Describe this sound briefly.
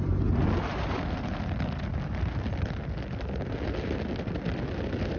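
Side-by-side off-road vehicle's engine running steadily while driving over sandy tracks, with wind rushing past the open cab.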